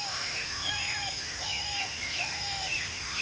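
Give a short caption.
Outdoor ambience of many birds chirping over a steady high insect drone. One bird repeats short arched whistled notes in runs of three or four, several times.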